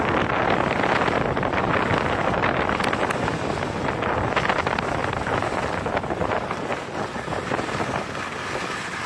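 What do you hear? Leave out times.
Wind rushing over the camera microphone during a downhill ski run.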